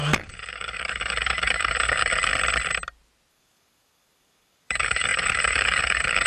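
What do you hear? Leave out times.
DJI Phantom quadcopter motors whining as it skims the turf, their pitch wavering.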